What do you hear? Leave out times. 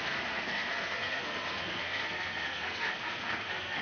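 HO-scale model train running on the layout: a steady, rapid clicking of small wheels and gearing, with faint thin whining tones.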